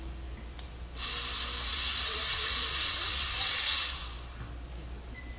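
Stage fog machine releasing a hissing blast of smoke that starts about half a second in, swells to its loudest near the end of the burst and stops about three seconds later.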